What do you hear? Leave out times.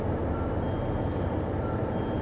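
KiHa 75 series diesel railcar idling at a standstill: a steady, even engine hum with no change in speed.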